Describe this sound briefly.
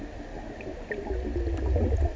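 Underwater ambience picked up by a diving camera.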